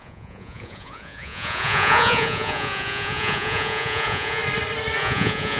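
Parrot Bebop 2 quadcopter's four brushless motors spinning up about one and a half seconds in, with a sharply rising whine as it lifts off. It then holds a steady, loud propeller buzz of several even tones while hovering, over a low wind rumble on the microphone.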